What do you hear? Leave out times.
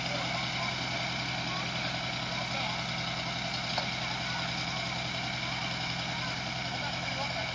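Chevrolet pickup truck's engine idling steadily after a burnout, with people talking in the background.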